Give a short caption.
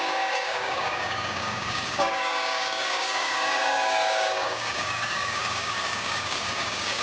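A GE ES44C4 diesel locomotive's horn blows two long blasts.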